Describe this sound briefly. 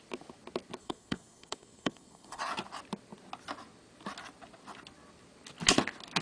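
Small plastic clicks, taps and scrapes as fingers work the battery release latch and slide the battery out of an HP Mini 110 netbook.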